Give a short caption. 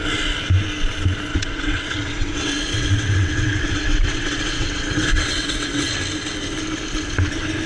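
Irregular knocks and rattles of a dirt bike being handled and rolled over rough dirt ground, under a faint steady hum.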